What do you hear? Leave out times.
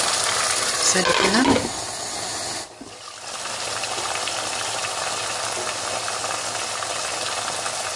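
Eggs and tomato slices sizzling steadily in a frying pan.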